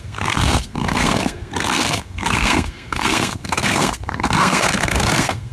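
Footsteps crunching through deep, very cold snow at a steady walking pace, about one and a half steps a second.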